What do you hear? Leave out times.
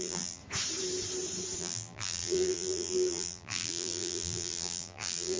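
Automatic spray painting machine's spray gun hissing as it sprays finish coat onto furniture parts, switching on and off. In the first part it runs in a few long, uneven bursts.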